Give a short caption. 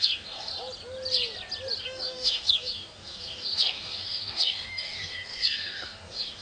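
Songbirds singing together: dense high chirping all the way through, with whistled gliding phrases and soft, low coos repeated in short runs.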